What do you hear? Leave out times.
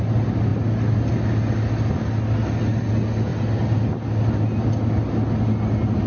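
A car driving at highway speed, heard from inside the cabin: a steady drone of road and engine noise with a constant low hum.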